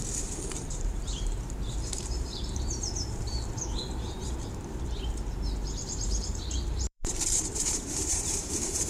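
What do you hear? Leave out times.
Female bluebird shifting on her eggs inside a wooden nest box: her wings and the dry grass nest rustle in scratchy bursts as she settles and turns the eggs. A low rumble runs underneath, and a single sharp knock comes late on, the loudest sound.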